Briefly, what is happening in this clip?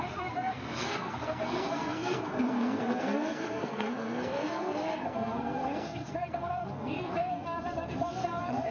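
Two drift cars, a Nissan GT-R and a Mazda RX-7, running in tandem at high revs, their engine notes rising and falling as they slide. Their tyres squeal and skid throughout.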